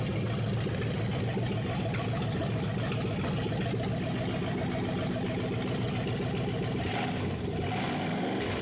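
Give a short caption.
Fuel-injected 5.9 Magnum 360 cubic-inch V8 with a straight pipe, running loud on its first start-up with a slightly lumpy idle, put down to old spark plugs.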